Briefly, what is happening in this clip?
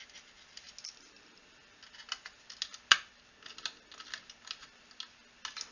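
Hands handling wires and a plastic-mounted circuit board: scattered small clicks and rustles, with a few sharper clicks standing out.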